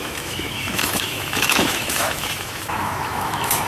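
Footsteps on a leaf-littered dirt trail, with a few sharp knocks and rustles from the camera being carried and handled.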